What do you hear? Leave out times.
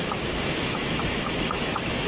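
Kitchen knife chopping fresh coriander on a wooden board.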